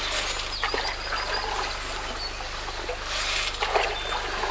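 A hand paddle dipping and pulling through river water, with splashing and trickling, the strongest stroke about three and a half seconds in. Faint birdsong sounds behind it.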